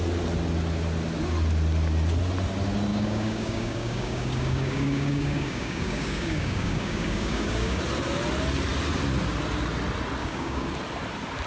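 Road traffic passing on a wide city street: car engines and tyre noise, with steady low engine notes and one vehicle's engine rising in pitch as it accelerates about six and a half to eight and a half seconds in. Loudest around one and a half seconds in.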